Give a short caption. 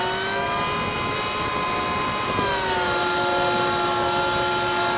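Band sawmill running with a steady pitched hum.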